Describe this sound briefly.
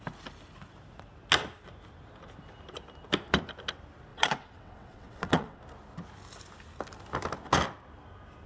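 Irregular clicks, knocks and thuds of a torque wrench's cardboard box and black plastic carrying case being handled and opened on a glass counter, and the wrench being lifted out.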